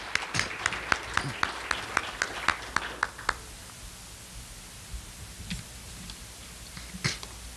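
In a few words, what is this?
clapping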